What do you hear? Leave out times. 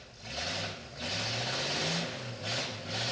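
A Chevy short-bed pickup's engine revved and let off again and again as the truck climbs a muddy trail.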